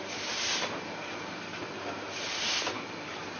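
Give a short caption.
Setmaster suction-feed collator running steadily.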